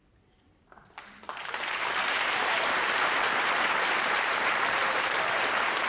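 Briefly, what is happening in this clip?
Audience applauding.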